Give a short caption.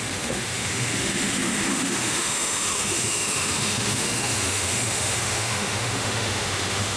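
HO-scale model steam train running along the layout track: a steady rolling and motor noise with a high hiss.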